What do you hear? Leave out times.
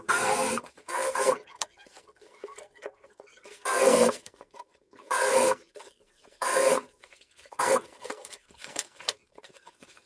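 Industrial sewing machine stitching a jacket zipper in short stop-start runs. Cloth rubs and rustles in the pauses as the work is shifted under the presser foot.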